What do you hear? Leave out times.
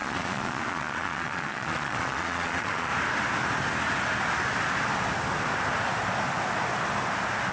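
Sentry 40V2T outdoor warning siren winding down.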